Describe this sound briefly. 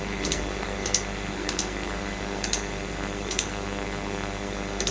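About eight sharp, irregularly spaced clicks of a computer mouse, several in quick pairs, over near-silent room tone.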